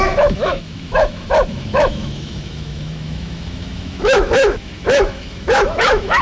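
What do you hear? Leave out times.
Dogs barking: short, sharp barks in quick runs.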